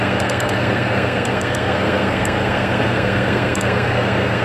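Steady hiss with a low hum underneath, broken by short runs of faint quick ticks from a computer mouse's scroll wheel as the Finder window scrolls: groups of one to four ticks about once a second.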